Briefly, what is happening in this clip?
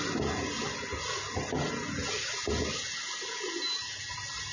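Garlic and onion sizzling in margarine in a stainless steel pot, with a steady hiss, while a spatula stirs them and knocks and scrapes against the pan at irregular moments.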